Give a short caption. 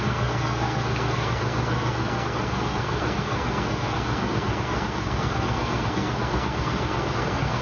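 1949 Maytag AMP automatic washer in its final spin: the motor and spinning tub make a steady mechanical hum.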